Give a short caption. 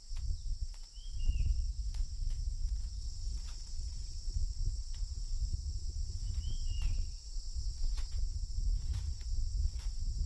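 Steady high-pitched insect chorus.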